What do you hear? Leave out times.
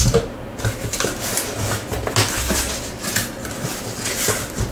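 Sealed cardboard case being opened by hand: packing tape slit and the flaps pulled back, with irregular scraping, rustling and knocks of cardboard, and the boxes inside bumping.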